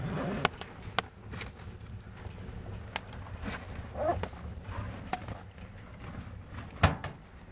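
Woodstove in use: the steel stove door creaks open with a wavering squeal. Then the wood fire crackles with scattered sharp pops, the loudest about three quarters of the way through, over a steady low rumble.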